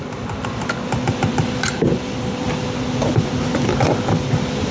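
Light clicks and short scrapes of small-parts handling as a clutch cable and its end fitting are cleaned with a pick before soldering, with a few sharper ticks and a faint steady hum underneath.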